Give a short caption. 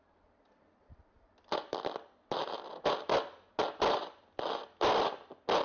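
Loud crackling and popping from a Sanyo radio-cassette recorder's speaker as a control knob is turned, the scratch of a dirty potentiometer. It starts with a few single sharp clicks.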